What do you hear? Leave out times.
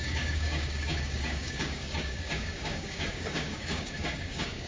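Steady machine running sound.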